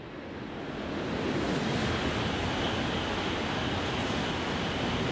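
Tohoku Shinkansen Hayate–Komachi coupled train passing through the station at speed: a rushing roar that builds over about two seconds and then holds steady, with a thin high whine over it in the later part.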